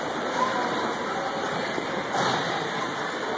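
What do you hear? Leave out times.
Indoor ice rink hubbub: indistinct echoing voices over a steady rushing noise.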